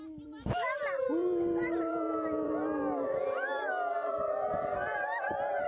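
Many children's voices holding long drawn-out cries together, several pitches overlapping and wavering for seconds at a time. A sharp click comes about half a second in.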